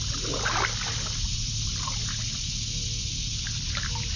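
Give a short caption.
Kayak paddle dipping into calm water, with water splashing and trickling off the blades in irregular spurts between strokes.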